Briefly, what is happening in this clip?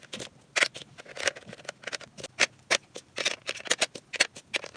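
Plastic highlighter and marker pens set down one after another into a clear acrylic drawer.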